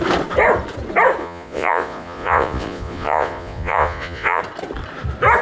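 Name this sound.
dog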